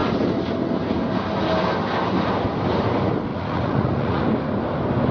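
Boeing 787-9 Dreamliner's GEnx-1B turbofans climbing out after takeoff as the jet passes overhead and moves away: a steady, loud jet noise with a deep rumble underneath.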